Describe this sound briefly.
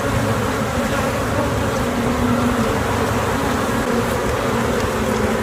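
Steady buzzing hum of a honey bee colony around an opened hive, with the bees covering the brood frames as they are lifted and handled.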